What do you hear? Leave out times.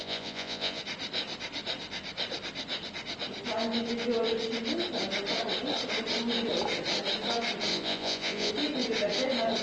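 Rapid, forceful breathing through one nostril at a time, the other held shut by hand: fast anulom vilom (alternate-nostril) pranayama. Each breath is a short, sharp rush of air through the nose, repeated in a fast, even rhythm.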